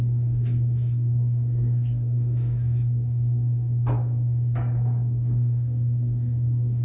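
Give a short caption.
A steady low hum with a few faint knocks and clicks from someone moving about and handling a pool cue at a pool table.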